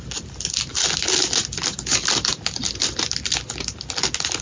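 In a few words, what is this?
plastic wrapper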